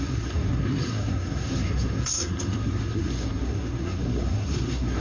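Low, steady background rumble of a small, crowded room. A short, sharp hiss-like noise comes a little over two seconds in.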